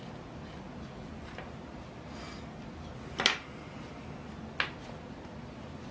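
Two sharp taps about a second and a half apart, the first the louder, as an X-Acto hobby knife and a plastic pipe fitting are set down and handled on a hardboard pegboard bench. A steady low hum runs underneath.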